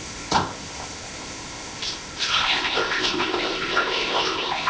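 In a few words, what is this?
water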